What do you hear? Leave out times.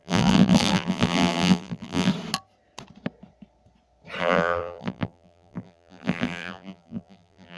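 A person making loud, rasping vocal noises right up against the microphone, in four separate bursts.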